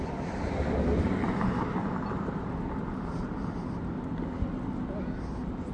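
Busy city street sound: a vehicle passes on the road, swelling to its loudest about a second or two in and then fading, over a steady low traffic rumble and voices of people walking.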